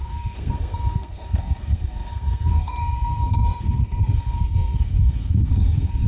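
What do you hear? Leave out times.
Bells on a grazing goat herd clinking on and off, light ringing tones over a low, uneven rumble.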